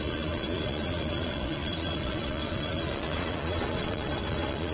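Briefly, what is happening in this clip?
Vertical CNC wheel lathe machining the face of an alloy wheel.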